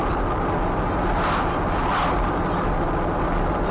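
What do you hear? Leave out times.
Steady engine and road noise of a moving vehicle heard from inside its cab.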